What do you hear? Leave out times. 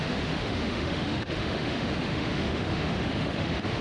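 Victoria Falls on the Zambezi River.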